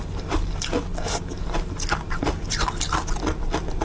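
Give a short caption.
Close-miked biting and chewing of soft, powdery ice chunks dusted with matcha powder: many crisp crunches in quick succession.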